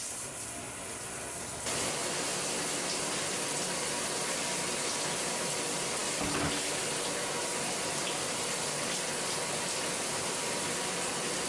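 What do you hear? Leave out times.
Shower running.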